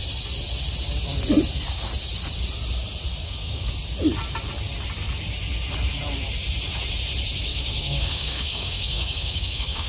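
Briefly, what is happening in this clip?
Steady high-pitched insect chorus that slowly swells and eases.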